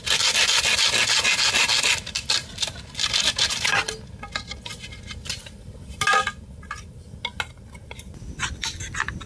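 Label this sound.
bamboo cutting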